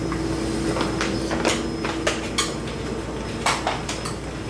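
Cutlery and dishes clinking at a hot pot table: a handful of scattered sharp clinks over a faint steady hum.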